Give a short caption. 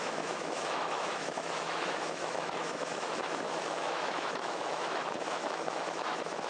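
Wind buffeting the microphone and water rushing past a moving boat, with the steady hum of a motorboat engine underneath.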